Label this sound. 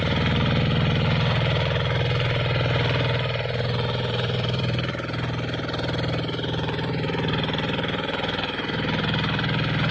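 tractor engine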